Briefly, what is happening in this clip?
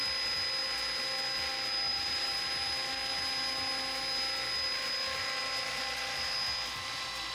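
Electric RC model helicopter with T-Rex 600 mechanics running: a steady, high motor and gear whine over the rush of the rotor.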